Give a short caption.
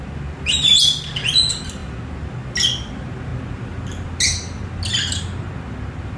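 Peach-faced lovebirds chirping.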